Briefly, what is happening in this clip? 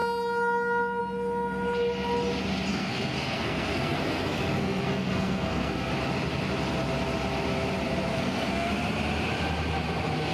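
Freight train hauled by two TCDD DE 22000-class diesel-electric locomotives, its engine sound growing steadily louder as it approaches.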